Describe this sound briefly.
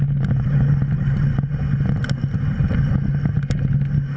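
Mountain bike riding down a dirt singletrack: a steady low hum with frequent short rattles and knocks from the bike over the rough trail.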